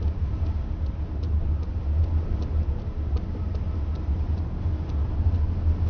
Crewe St, Seahouses, UK - flagpole and iron work in wind ...
flagpole lanyard and iron work in wind ... xlr sass to zoom h5 ... bird calls from ... starling ... jackdaw ... herring gull ... oystercatcher ... lesser black-backed gull ... unedited extended recording ...